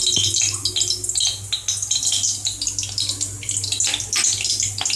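Whole cloves and cinnamon frying in hot oil in an aluminium kadai at the tempering stage: a thin sizzle with scattered, irregular crackles and pops, and two sharp ticks near the start.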